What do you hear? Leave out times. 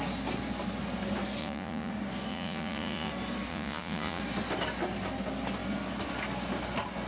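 Caterpillar tracked excavator's diesel engine running steadily under load while the bucket drags and levels soil.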